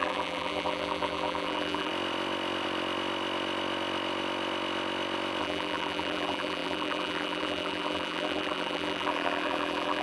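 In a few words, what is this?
air compressor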